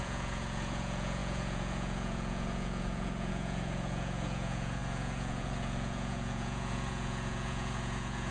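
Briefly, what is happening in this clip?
John Deere X300 lawn tractor engine running steadily as the front shovel pushes and scrapes up sod and soil. The engine's pitch dips and recovers several times under the load.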